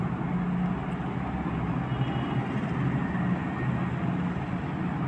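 Steady background noise: a low hum with hiss, even throughout, with no distinct events.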